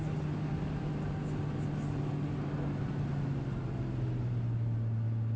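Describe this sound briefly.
Volkswagen Golf Mk5 GTI's turbocharged four-cylinder engine running loud and steady, heard from inside the cabin over road and wind noise.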